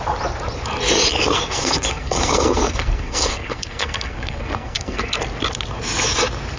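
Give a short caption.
Close-up eating sounds of two people chewing braised chicken and dried radish greens.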